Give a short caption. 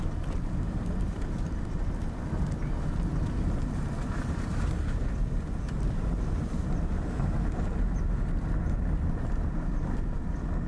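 Steady low rumble of a car driving, heard from inside the cabin: engine and road noise.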